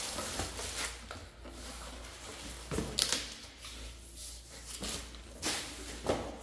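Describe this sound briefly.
Cardboard boxes, boxed album sets and plastic bubble-wrap packing being handled: irregular rustling, scraping and sharp knocks as items are lifted and shifted, over a steady low hum.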